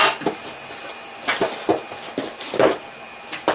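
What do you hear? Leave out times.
A cardboard retail box being handled and tipped as items are pulled out of it: scattered knocks, scrapes and rustles of the box and its packaging.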